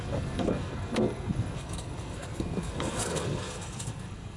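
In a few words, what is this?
car engine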